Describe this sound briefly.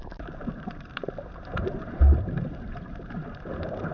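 Boat under way: a steady rush of engine and water noise, with a few irregular low thumps.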